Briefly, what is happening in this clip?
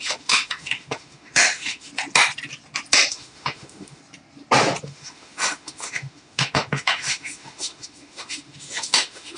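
Trading-card packs and cards being opened and handled: a run of short crinkles, clicks and taps.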